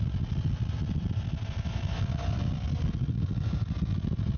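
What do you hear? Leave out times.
Ducati Monster 696 air-cooled L-twin motorcycle engine running at freeway speed, heard from a car pacing alongside. Its note wavers slightly under a loud, steady low rumble of wind and road noise.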